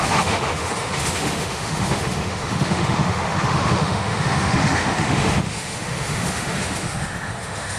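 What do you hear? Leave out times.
Express passenger train hauled by a WAP-4 electric locomotive passing close at speed, its ICF coaches' wheels clattering and rumbling over the rails.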